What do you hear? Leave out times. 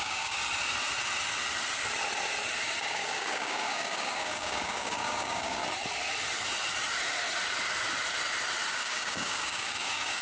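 Electric angle grinder driving a chainsaw bar-and-chain attachment, starting up abruptly and running at full speed while the chain cuts through small logs.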